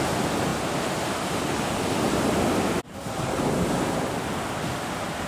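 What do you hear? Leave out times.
Surf on a sandy beach.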